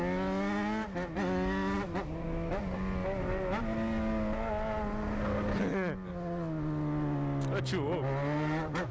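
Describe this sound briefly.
Yamaha XJ6's inline-four engine running loudly under way at steady moderate revs.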